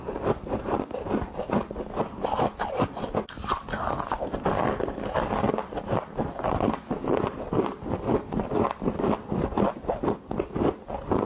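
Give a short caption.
Someone biting and chewing packed deep-freezer frost.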